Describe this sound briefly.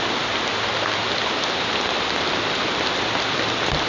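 Steady rain falling on a camp tarp, a constant patter with scattered sharper drips.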